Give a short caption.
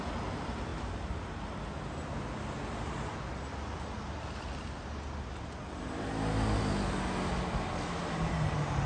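Street traffic noise, a steady hum of passing cars.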